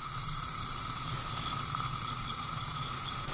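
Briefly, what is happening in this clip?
Toilet running noisily: a steady hiss of water through the tank's fill valve, the typical sign of a failing fill valve.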